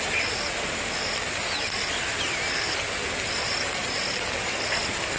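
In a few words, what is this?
insect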